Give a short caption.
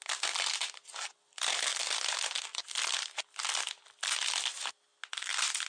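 Hardened glossy coating cracking and crinkling as hands squeeze and peel it off soft clay: a quick run of crisp crunching bursts with short silent gaps between them.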